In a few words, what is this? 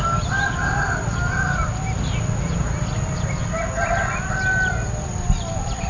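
rooster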